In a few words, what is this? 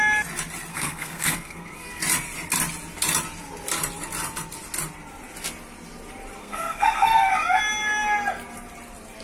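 rooster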